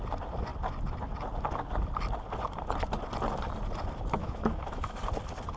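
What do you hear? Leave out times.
Mountain bike riding fast down rocky singletrack: tyres crunching over loose stones and the bike rattling, a dense run of clicks and knocks over a steady low rumble.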